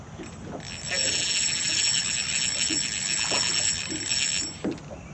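Spinning reel buzzing for about four seconds with a fish on the line, starting about a second in and cutting off near the end.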